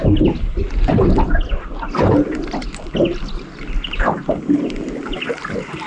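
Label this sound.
water lapping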